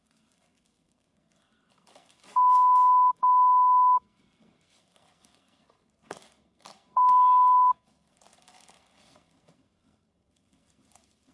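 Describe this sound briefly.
Plastic cling wrap crinkling and tearing as it is pulled off the roll and smoothed over a stone countertop.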